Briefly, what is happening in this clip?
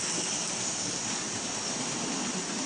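Model railway trains running along the track, a steady noise of wheels on rail and small electric motors.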